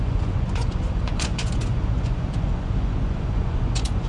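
Steady low rumble of a diesel truck engine idling, with a few light clicks and taps as a tape measure and an LED light bar are handled against the cab.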